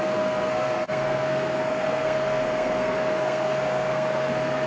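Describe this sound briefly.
A steady machine hum with one constant mid-pitched tone over an even background noise, unchanging throughout.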